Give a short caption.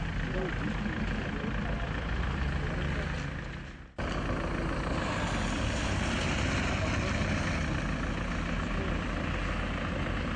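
Street traffic and vehicle noise: a steady engine drone with tyre hiss on a wet road.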